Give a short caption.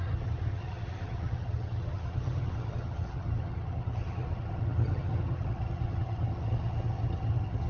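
Freight train passing close by.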